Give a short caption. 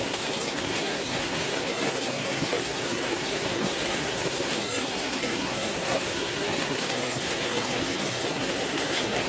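Waterfall spilling into a river with water rushing over shallow rapids: a steady, unbroken rush.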